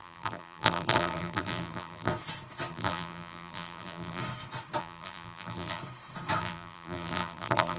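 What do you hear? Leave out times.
A screwdriver driving the mounting screws of an oven bake element's metal plate into the oven's sheet-metal back wall: irregular metallic clicks, knocks and scrapes, with brief pauses between bursts.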